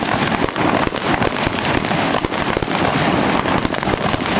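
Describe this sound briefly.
Fireworks display: aerial shells rising on hissing tails and bursting overhead.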